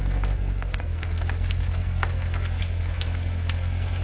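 The C7 Corvette Grand Sport's V8 running with a steady, low exhaust rumble as the car rolls slowly at low speed, with no revving, and faint scattered ticks over it.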